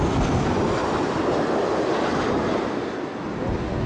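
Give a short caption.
Twin GE90 jet engines of a Boeing 777-300ER running as it taxis: a steady rush with a faint high whine over it.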